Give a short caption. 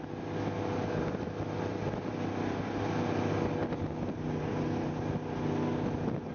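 Raider 26 powerboat's 460 cubic-inch Ford big-block V8 running hard at speed through a Volvo Penta DPX drive, with water rushing and wind on the microphone. The engine note shifts slightly a few times.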